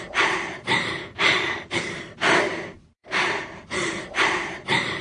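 A woman sobbing in short, breathy gasps, about two a second, with a brief break about three seconds in.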